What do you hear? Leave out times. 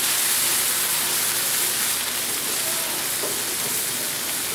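Beef, onions and bell peppers sizzling steadily in a hot wok as the cornstarch-and-soy gravy cooks in, stirred with a wooden spoon.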